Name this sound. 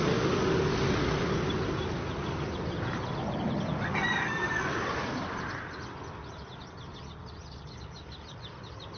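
rooster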